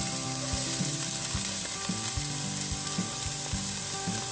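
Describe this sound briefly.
Finely chopped onion sizzling steadily in hot olive oil in a stainless-steel pot, with light clicks of a silicone spatula against the bowl and pot as the onion is scraped in.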